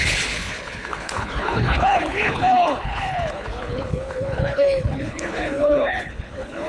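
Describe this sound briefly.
Players and onlookers shouting across a football pitch in high, raised voices during play.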